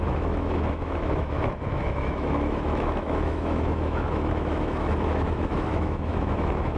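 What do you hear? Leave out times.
Motorcycle engine running at a steady riding pace, with wind and road noise on a handlebar-mounted camera.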